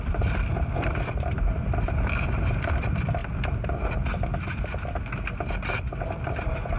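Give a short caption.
Gusty wind buffeting a light airplane, heard from inside its cabin: a low rumble that swells and eases with the gusts, with small rattles and knocks from the airframe shaking.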